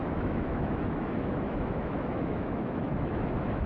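Ocean surf breaking and washing up the beach, with wind buffeting the microphone: a loud, steady rush of noise.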